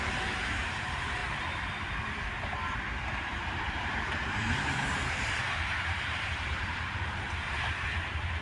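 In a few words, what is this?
road traffic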